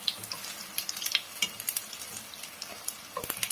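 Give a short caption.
Hot oil sizzling around pan-fried slabs of tofu in a frying pan, with many small irregular crackling pops.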